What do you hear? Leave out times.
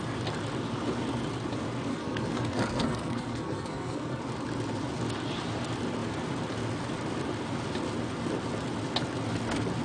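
Inside a moving car's cabin in the rain: a steady hiss of rain on the windshield and tyres on the wet road, over the engine's low hum. A few short knocks sound now and then.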